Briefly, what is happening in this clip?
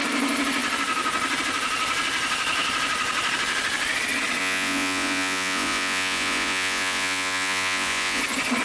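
Cordless drill spinning a hole saw through the sheet steel of a metal ammo box under light pressure, a steady grinding cut with a wavering metallic squeal.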